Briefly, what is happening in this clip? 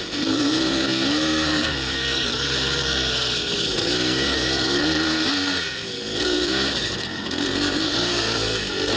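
Twinshock motocross bike's engine heard from on board, revving up and falling away again and again as the rider opens and shuts the throttle through the corners and straights of a scramble course.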